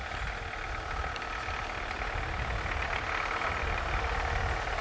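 Engine idling steadily, getting slightly louder toward the end.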